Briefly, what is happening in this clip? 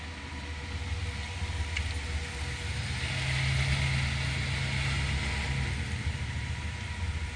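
A 2021 Ford E-350 ambulance with a 7.3-litre gasoline V8 drives up and passes close.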